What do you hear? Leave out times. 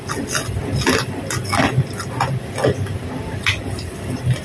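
Close-up eating sounds: scattered sharp crunches and clicks from chewing crackers and rice.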